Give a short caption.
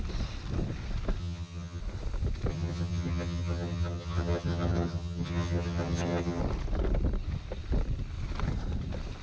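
Mountain bike descending a dirt singletrack at speed: wind buffeting the action camera's microphone over the tyres rumbling on loose gravel, with frequent knocks and rattles from the bike as it goes over bumps.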